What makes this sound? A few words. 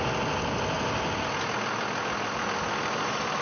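diesel truck engine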